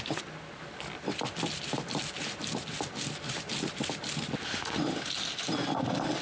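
Stone roller worked back and forth over a flat stone grinding slab (ammikkallu), crushing grated coconut, curry leaves and spices into a wet paste for aviyal. It gives an irregular run of gritty scrapes and knocks, louder in the second half.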